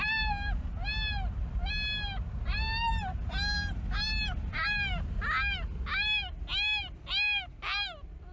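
Dachshund puppy crying in a string of about fifteen short, high whining howls, each rising and falling in pitch, coming quicker toward the end before stopping. Low road rumble from inside the moving car underneath.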